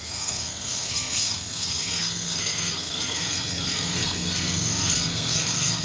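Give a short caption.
Steel knife blade ground on a spinning bench grinding wheel: a steady rasping hiss of metal on the stone.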